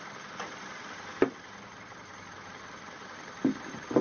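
2002 Honda CR-V's i-VTEC four-cylinder engine idling steadily, with a light click and then a sharp clunk about a second in as the bonnet is released and lifted.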